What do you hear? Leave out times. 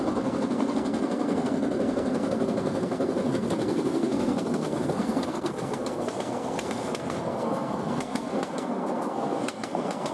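Steam locomotive Jb 1236 hauling a passenger train toward the listener.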